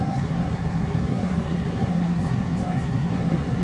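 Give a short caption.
A water bus's engine running steadily as the boat comes in alongside the landing pontoon.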